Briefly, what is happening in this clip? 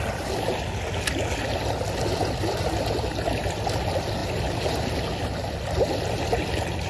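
Shallow creek water flowing steadily over a rocky riffle.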